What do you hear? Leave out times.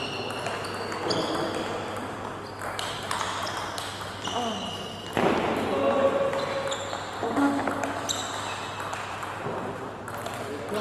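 Table tennis ball being struck back and forth, short sharp clicks off the paddles and table in rallies, with people's voices in the background.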